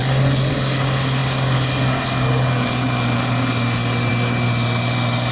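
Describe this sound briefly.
Ford 8700 pulling tractor's diesel engine running at full load as it drags a weight-transfer sled, a loud steady drone.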